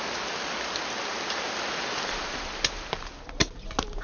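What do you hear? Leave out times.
Steady rain falling, with water streaming off a roof edge.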